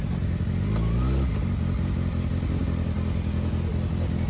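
Kawasaki ZX-6R's inline-four engine running at low speed. About a second in it revs briefly with a rising pitch, then settles back to a steady run.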